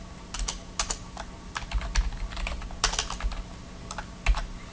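Typing on a computer keyboard: irregular keystroke clicks, some in quick runs, stopping shortly before the end.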